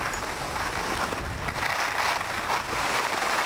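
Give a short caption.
Skis hissing and scraping over snow, mixed with wind rushing across the microphone, during a downhill ski run: a steady loud rush of noise.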